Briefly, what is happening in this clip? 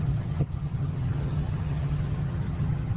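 A 1953 Studebaker pickup's six-cylinder engine idling steadily.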